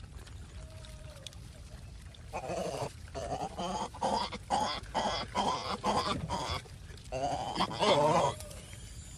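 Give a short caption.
Gray langurs crowding around a feeding hand and calling.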